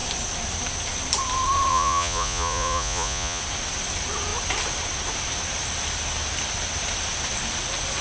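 Young hens calling softly: a long, even, high-pitched call a little over a second in, then a second shorter one, followed by a few short chirps. A steady thin high-pitched whine runs underneath.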